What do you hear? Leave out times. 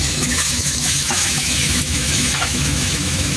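Chicken and kimchi sizzling in a stainless steel frying pan while a spatula stirs them.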